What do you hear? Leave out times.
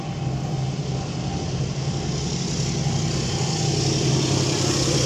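Medway diesel locomotive hauling a loaded freight train of hopper wagons, approaching: a steady low engine drone with rising wheel-on-rail noise, growing steadily louder as it draws level.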